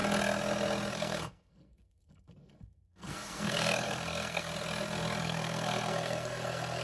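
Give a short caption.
Cordless jigsaw cutting through the cabin's wood wall siding in three long runs with short pauses between them, the motor running at a steady pitch under the rasp of the blade.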